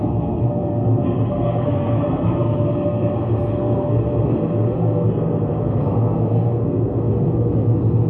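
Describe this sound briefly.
Steady rumbling drone in the dance piece's soundtrack.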